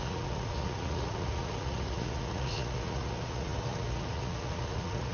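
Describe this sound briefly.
Steady low electrical hum over a faint hiss, with a couple of faint soft ticks.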